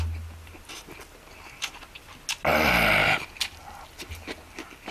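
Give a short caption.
A man slurping instant ramen noodles.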